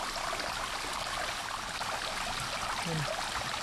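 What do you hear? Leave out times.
Creek water flowing steadily, with small splashes and drips as a wire-mesh fish trap is lifted up through the water.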